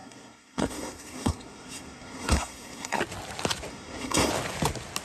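Irregular sharp chopping knocks, a blade striking wood, the loudest about two seconds in.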